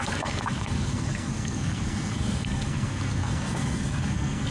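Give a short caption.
A kayak being handled and paddled.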